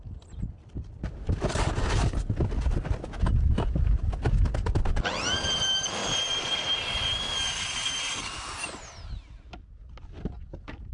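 A power saw on a guide rail (track saw) winds up to full speed, runs at a steady high whine for about three and a half seconds, then spins down. Before it, the rail and tool are handled, with scattered clicks and knocks.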